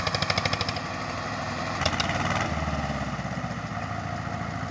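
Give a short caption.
Small diesel tractor engines running under load with a fast, heavy clatter while pulling a trolley loaded with sugarcane.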